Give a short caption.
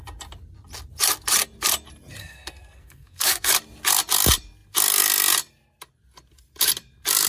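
Scraping and clinking of metal parts and tools while axle hardware is fitted under a mobile home.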